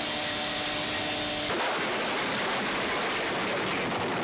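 A speedboat's engine whining steadily as the boat flies through the air. It cuts off abruptly under a dense, long crash as the boat smashes through a wooden shack.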